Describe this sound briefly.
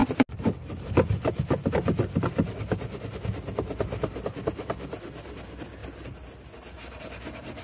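A pressure washer sprays water steadily over the car.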